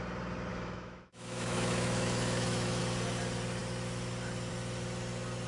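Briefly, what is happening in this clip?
Light aircraft's piston engine and propeller droning steadily in the cockpit, holding a constant pitch.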